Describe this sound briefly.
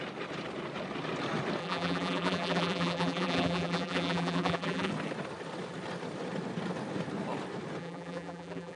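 Water spraying and pelting onto a car's windshield and body in an automatic car wash, heard from inside the cabin.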